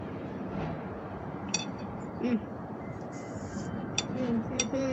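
Metal fork clinking against a ceramic bowl a few times while eating noodles, one clink about two seconds in and several more near the end.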